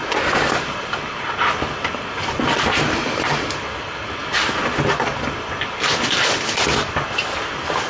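Irregular clusters of sharp clicks and taps from a laptop's mouse and keyboard, coming in small groups every second or so, then stopping for the last couple of seconds.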